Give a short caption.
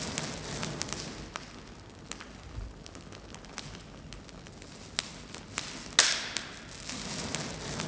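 Wood fire crackling with scattered small pops.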